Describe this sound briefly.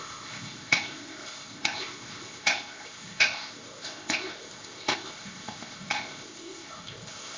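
A metal spatula clanks against a wok about a dozen times while chopped shallots, garlic and chillies fry in hot oil.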